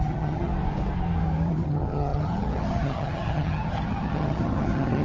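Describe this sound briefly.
Drift car engine revving hard in repeated rising sweeps as the car slides through a run, with tyres squealing and skidding.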